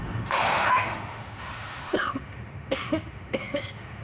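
A firecracker bang about half a second in, followed by a few short coughs from a person caught in the smoke.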